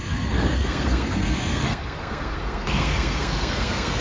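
Outdoor city street noise: a steady rush of road traffic, heaviest in the low end, that changes abruptly about two seconds in and again a second later.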